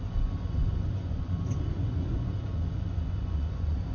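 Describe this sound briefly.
Steady outdoor ambience, mostly a deep rumble.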